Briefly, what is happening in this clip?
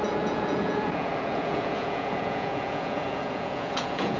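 Burlington Northern diesel locomotives rolling past with engines running and wheels clicking over rail joints.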